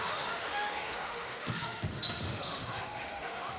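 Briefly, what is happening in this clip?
A basketball being dribbled on a hardwood gym floor, short thuds amid steady spectator chatter echoing in a large gymnasium.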